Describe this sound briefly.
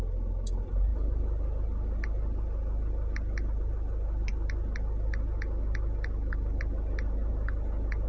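Phone on-screen keyboard key clicks while typing a search: a few single taps.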